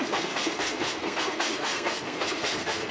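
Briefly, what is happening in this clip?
A freight train of Chichibu Railway Woki 100 hopper wagons loaded with ore, hauled by a Deki electric locomotive, rolling past with a rapid, steady clickety-clack of wheels over rail joints.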